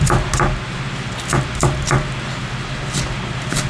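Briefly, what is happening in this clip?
A chef's knife chopping garlic cloves on a wooden cutting board.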